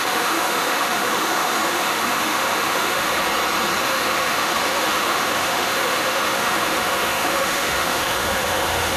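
MAP-gas torch burning with a steady hiss, its flame heating an aluminum tube for low-temperature aluminum rod brazing. A low hum grows louder near the end.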